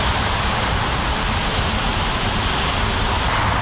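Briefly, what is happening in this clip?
Steady outdoor wind noise hissing and rustling on the microphone, with a low rumble beneath.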